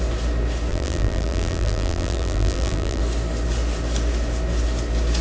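Paintbrushes scrubbing and dabbing on watercolour paint pans and cardboard in short, irregular strokes, over a steady low hum.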